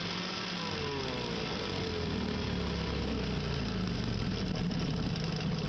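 1959 Kiekhaefer Mercury Mark 6A two-cylinder two-stroke outboard motor running in a barrel of water, its engine speed rising and falling several times as it is revved, then dropping back and quieter near the end. It is running on three-year-old fuel after sitting unstarted for about three years.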